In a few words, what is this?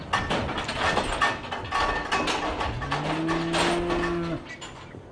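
cow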